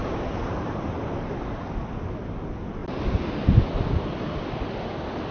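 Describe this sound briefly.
Mediterranean surf washing onto a sandy beach, a steady wash of waves.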